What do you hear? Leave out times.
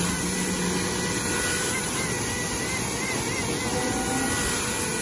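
Water spraying from a garden hose spray nozzle onto shrubs and flower beds, a steady hiss.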